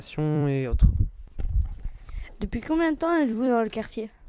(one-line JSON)
{"title": "Rue dOran, Roubaix, France - Centre social ECHO", "date": "2019-05-07 11:39:00", "description": "Interview de Sofiane, un lycéen en stage", "latitude": "50.70", "longitude": "3.19", "altitude": "35", "timezone": "Europe/Paris"}